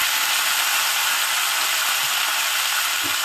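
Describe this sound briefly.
Sliced beans and potatoes frying in hot mustard oil in a kadai: a steady sizzling hiss.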